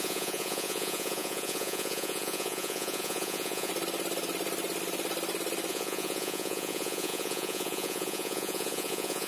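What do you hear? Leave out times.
Homemade sawmill table saw running steadily while ripping an old mahogany beam lengthwise, with the drive's drone and the blade's cutting noise unbroken throughout.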